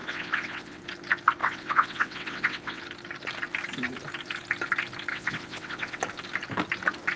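Falafel deep-frying in hot oil: a steady sizzle with dense crackling pops, over a steady low hum.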